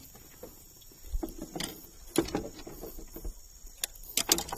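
Irregular light knocks and clicks on a wooden boat as a landed snakehead is handled on a fish grip, with a faint low rumble underneath.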